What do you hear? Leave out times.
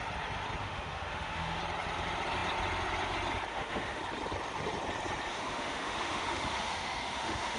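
Diesel engine of a 2006 Freightliner truck tractor running as the truck drives away, turns and comes back, its engine note rising and falling several times as it pulls and slows.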